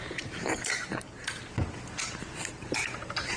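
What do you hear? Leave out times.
A seven-month-old baby gumming and sucking on a piece of watermelon: irregular smacking clicks of mouth and fruit.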